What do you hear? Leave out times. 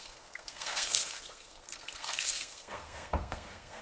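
Water sloshing and splashing in and out of a plastic IBC tote tank in several surges, spilling onto the ground at its base.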